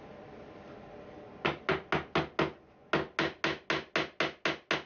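Small hammer tapping a brass nail into walnut: about four taps a second starting a little under two seconds in, five taps, a short pause, then a second steady run.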